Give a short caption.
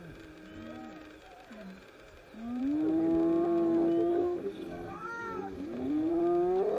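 A clan of spotted hyenas calling while mobbing lions at a kill.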